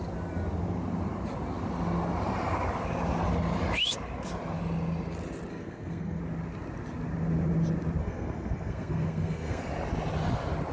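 Steady propeller drone of a twin-engine Canadair water-bombing plane flying overhead, swelling and fading as it passes. About four seconds in there is a brief rising squeal that ends in a sharp click.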